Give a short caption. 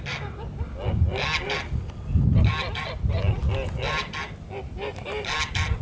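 A flock of domestic geese honking: many short, repeated honks from several birds, some overlapping.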